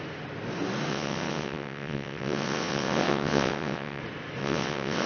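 Ford F250 pickup's engine revving up and easing off several times as the two-wheel-drive truck tries to drive out of soft ground where it is stuck.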